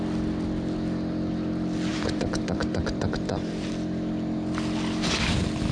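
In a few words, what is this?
boat motor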